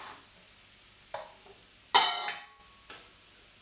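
Sliced mushrooms scraped from a bowl into a frying pan of hot oil and sizzling, with sharp knocks of a spoon against metal; the loudest clatter comes about two seconds in, followed by a brief ring.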